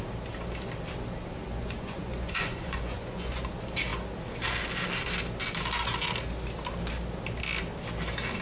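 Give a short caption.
Scattered light plastic clicks and rattles as a ring light is handled and fitted onto a tripod stand and its cable is untangled, over a steady low hum.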